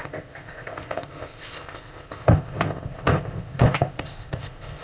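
Retaining tabs on the back of a picture frame being bent back by hand, with several sharp clicks in the second half amid light handling of the frame.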